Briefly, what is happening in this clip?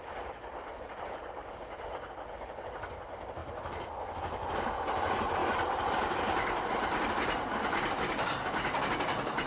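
JR West 287 series electric limited express passing at speed, its wheels clattering over rail joints.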